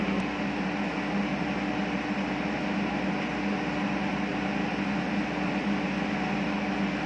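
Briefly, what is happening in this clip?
Ulise silent diesel generator in its soundproof canopy, running steadily at constant speed. A low, even hum carries two steady tones over a hiss, with no change in speed or load.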